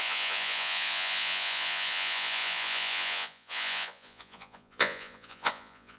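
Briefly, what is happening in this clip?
Cordless electric ratchet backing out a starter mounting bolt: a few clicks.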